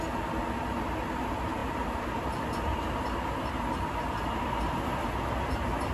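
Steady running noise inside a rubber-tyred Sapporo Subway Tozai Line car travelling between stations: an even rumble and rush with a steady whine running through it.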